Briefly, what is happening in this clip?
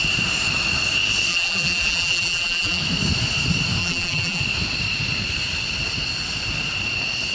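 Military jet fighter making a low fly-by.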